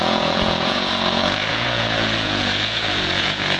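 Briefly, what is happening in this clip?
Yamaha YFZ450 sport quad's single-cylinder four-stroke engine revving hard, its pitch swinging up and down as the rider works the throttle climbing a muddy slope.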